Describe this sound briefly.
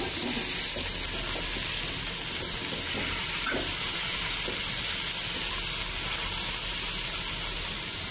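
Marinated chicken leg pieces sizzling steadily as they fry in hot oil in a pan, with a few sharp knocks now and then.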